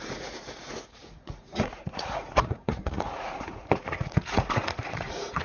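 Plastic shrink wrap and cardboard crinkling and rustling under hands as a trading-card box is opened and its packs handled, with irregular small clicks and knocks.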